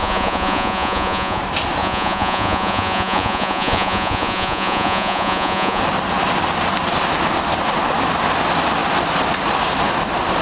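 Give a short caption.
Heavy rain and hail falling on a tiled patio: a dense, steady hiss with many small clicks of stones landing throughout.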